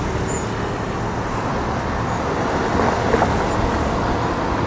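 Steady road-traffic noise heard from a moving bicycle on a busy city road, with wind rumbling on the microphone.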